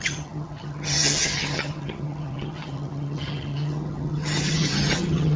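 A person slurping stir-fried instant noodles off chopsticks, twice: once about half a second in and again near the end.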